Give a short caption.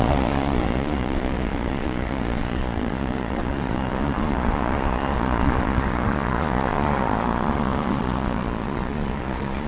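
Road traffic passing.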